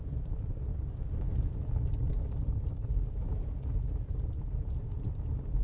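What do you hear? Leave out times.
Wind buffeting the microphone with a steady low rumble, over scattered sharp crackles from the burning cardboard model ship.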